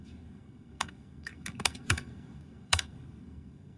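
Typing on a computer keyboard, entering a web address into a browser: about seven separate keystrokes at uneven spacing, most of them bunched in the middle.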